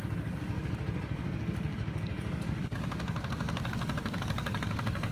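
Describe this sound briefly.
Small wooden river boat's motor running steadily, a low drone.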